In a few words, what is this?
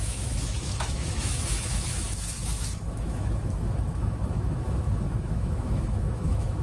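bubble wrap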